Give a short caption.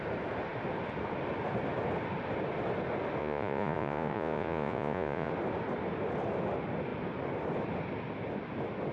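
Jet airliner's engines running as it passes, a steady roar of noise.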